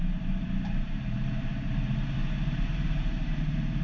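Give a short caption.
Turbocharged Cummins NH-180 six-cylinder diesel of an International F-210D dump truck running under way, heard from inside the cab, with the engine note changing with the driver's gear shifts.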